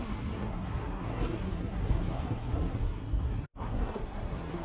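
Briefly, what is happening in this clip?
Small waves washing and breaking along a rocky jetty, with wind buffeting the microphone.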